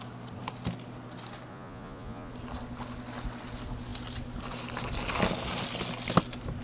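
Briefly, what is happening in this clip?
Costume jewelry jangling and clinking as a hand rummages through a tub of tangled bead necklaces, chains and watches.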